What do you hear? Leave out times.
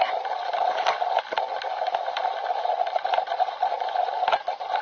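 Steady rush of wind and choppy water heard from a small boat, with a few sharp knocks.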